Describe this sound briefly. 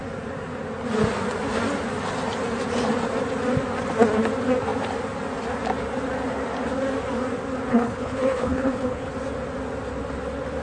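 Honeybee colony buzzing from an opened hive, a steady hum all through.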